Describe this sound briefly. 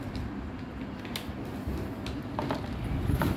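Packaging being handled: plastic bags around vacuum cleaner attachments crinkling, with light clicks and knocks of plastic parts and cardboard, over a low steady hum.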